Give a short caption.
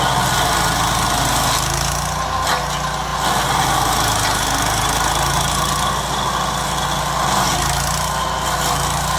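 Vermeer stump grinder's gasoline engine running steadily under load while its cutter wheel grinds into a tree stump.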